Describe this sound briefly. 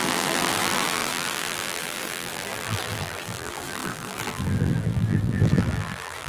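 Small waves washing up on a sandy beach: a steady hiss of surf that slowly fades.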